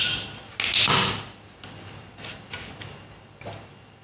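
A spoon clinking against a ceramic bowl: a sharp clink at the start and a louder one about a second in, each ringing briefly, then a few faint light taps.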